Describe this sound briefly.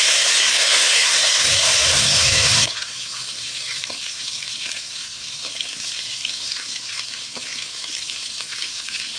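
Pieces of gania fish frying in hot mustard oil in a kadai: a loud, steady sizzle with scattered pops.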